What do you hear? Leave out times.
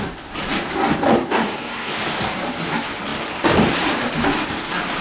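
Cardboard box flaps pulled open and a plastic-wrapped rolled mattress dragged out of the box: cardboard scraping and rustling, plastic crinkling, and several knocks along the way.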